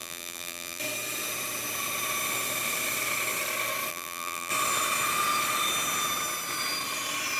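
Rikon 10-inch benchtop band saw (10-3061) with a half-horsepower motor running and cutting through a board, giving a steady whir with a low motor hum. The sound drops away shortly before the end.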